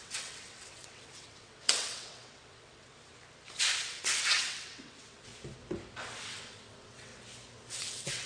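Hand-work noises while the dirt bike's air filter is being changed: one sharp snap about one and a half seconds in, then a run of rustles, scrapes and light knocks.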